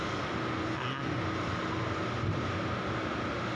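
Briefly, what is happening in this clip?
Steady machinery drone: a low hum under a constant high-pitched whine, running evenly without a break.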